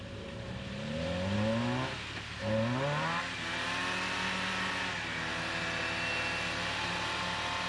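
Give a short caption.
Suzuki Samurai's engine revving as it drives through deep water.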